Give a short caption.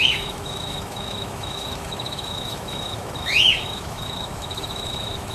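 A cricket-like insect trilling steadily at a high pitch in a pulsing run, with four short, sharp bird calls over it.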